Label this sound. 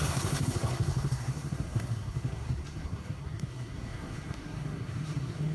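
engine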